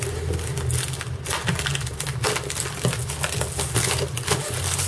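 Clear cellophane wrap being peeled and crinkled off a small cardboard box, with scattered crackles and a few sharper clicks.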